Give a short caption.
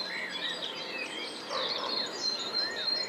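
Several wild birds singing and chirping in open countryside, with short chirps and repeated arched notes over a thin, steady high tone.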